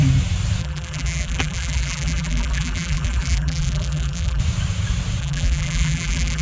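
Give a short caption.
Steady low rumble of outdoor background noise.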